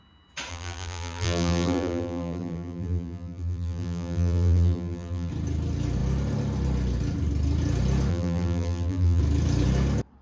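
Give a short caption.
Car engine starting and running through an open exhaust with no muffler, just headers cut off about two feet past the manifold.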